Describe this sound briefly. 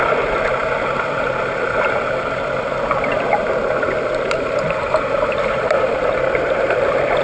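Muffled underwater ambience heard through a GoPro's waterproof housing: a steady, even rush of water noise, with a couple of sharp clicks.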